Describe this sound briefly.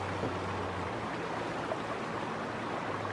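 Shallow river rushing steadily over rocks and a small weir, a constant wash of white water.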